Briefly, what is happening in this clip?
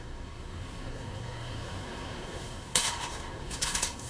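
Honda Activa clutch parts clinking and scraping against a steel basin while they are handled and scrubbed with a brush, in several short clusters of sharp metallic clicks.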